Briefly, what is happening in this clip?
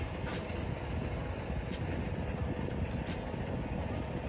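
Steady low rumbling noise outdoors, with a few faint knocks scattered through it.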